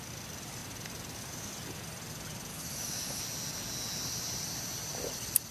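Steady, high-pitched drone of insects, swelling slightly about halfway through, with a faint click near the end.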